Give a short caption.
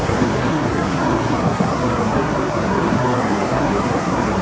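Pacific surf breaking and washing up a sandy beach.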